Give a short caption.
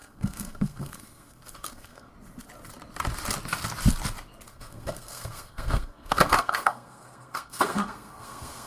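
A cardboard trading-card box being opened and its foil card packs pulled out and handled, crinkling and rustling in irregular bursts.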